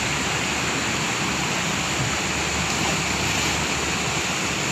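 Steady rushing of stream water flowing over rocks.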